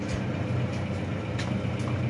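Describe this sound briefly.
Pickup truck engine idling steadily, with a few light clicks over it.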